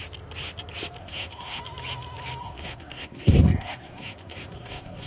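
Sponge scrubbing back and forth on a plastic car door trim panel in quick rasping strokes, about four a second. A dull thump about three and a half seconds in.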